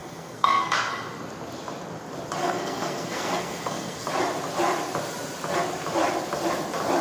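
A perforated metal skimmer clanks once against an aluminium pot about a second in, then scrapes and stirs sliced tomatoes and green chillies through the oil and spices in uneven strokes about twice a second.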